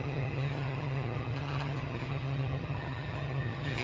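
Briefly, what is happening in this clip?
Budapest M4 metro train (Alstom Metropolis) running through a tunnel: a steady low rumble of wheels on rail with a faint whine above it, echoing in the tunnel.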